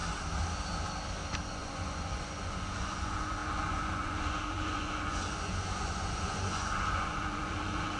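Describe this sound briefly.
Polaris Sportsman 550 ATV's single-cylinder engine running steadily at riding speed, mixed with wind rumble on the microphone.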